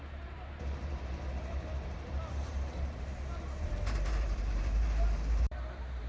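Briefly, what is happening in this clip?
Outdoor scene at a building fire: a heavy low rumble of wind on the microphone, with background voices and vehicle horns sounding.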